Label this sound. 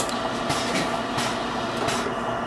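slush machine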